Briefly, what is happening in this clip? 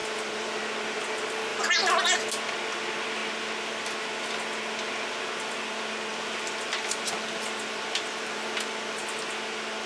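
A steady hum with several fixed tones, with scattered clicks and rustles from a cable being handled and pulled through PVC pipe.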